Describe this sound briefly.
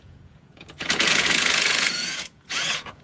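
Cordless electric ratchet with an 8 mm swivel socket backing out the CVT belt-cover bolts. It runs in a few short bursts.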